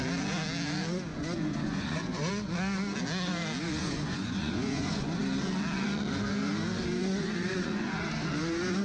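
Dirt bike engines revving hard in a pack of off-road racers. The camera bike's own engine is loudest, its pitch climbing and dropping again and again through the gears, with other bikes' engines running alongside.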